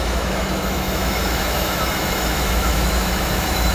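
Steady low diesel rumble of an approaching freight train's GE ES44AC locomotives.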